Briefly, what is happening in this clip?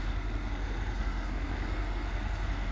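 The IVECO diesel engine of the re-engined SerFer K075 locomotive running steadily at raised revs.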